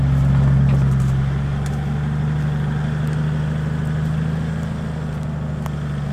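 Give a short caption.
Toyota Land Cruiser's 4.2-litre diesel engine running at low revs as it crawls off-road, the note rising and falling gently with the throttle.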